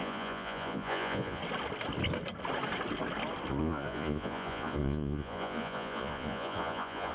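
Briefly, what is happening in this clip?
Water sloshing around and inside a partly submerged car in a river, a steady rush of water noise.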